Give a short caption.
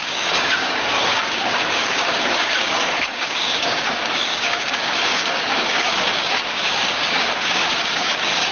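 Automatic blister packing and cartoning line running, a steady dense clatter of machinery with many small clicks.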